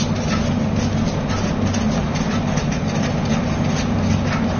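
Pen scratching on paper in quick short strokes while writing, over a steady low hum.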